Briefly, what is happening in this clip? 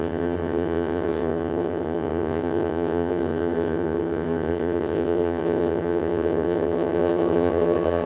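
Metal Master M32D floor-standing drill press running under load as an 8 mm twist drill bores into a 10 mm thick metal plate clamped in its vise.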